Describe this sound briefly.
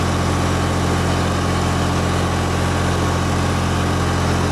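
Miller 400D welder-generator's diesel engine running steadily under heavy electrical load, carrying a house's load of about 65 amps on one leg, well over its rated output.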